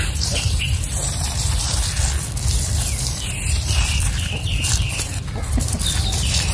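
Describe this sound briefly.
Water spraying from a garden hose nozzle onto wet soil in a plant pot, over a low steady rumble, with farm birds calling in the background.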